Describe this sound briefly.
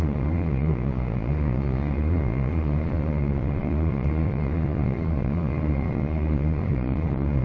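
Steady, loud, low rumbling roar of a moving vehicle, unbroken throughout, with a faint steady high tone above it.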